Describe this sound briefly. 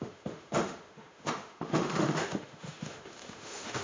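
A cardboard shipping box being opened. Scissors cut through the packing tape, and the cardboard flaps are pulled back and lifted, in irregular crackles, scrapes and knocks.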